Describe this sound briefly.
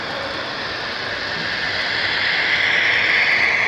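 H0-scale model freight train running along the layout: the locomotive's motor and the wheels rolling on the track make a steady rolling noise.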